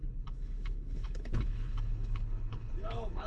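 A car's power window motor running down after a click about one and a half seconds in, a steady low hum over the low rumble inside the 2016 Cadillac CT6's cabin. A voice starts faintly near the end.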